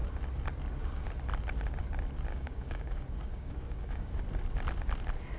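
Steady low rumble of a car driving, with faint scattered clicks.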